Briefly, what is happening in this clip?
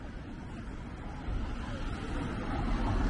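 Downtown street traffic: vehicles passing with tyres hissing on wet pavement.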